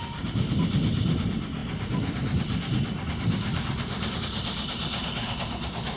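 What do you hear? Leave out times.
LSWR M7 class 0-4-4 tank steam locomotive working a train, its exhaust beating as it approaches.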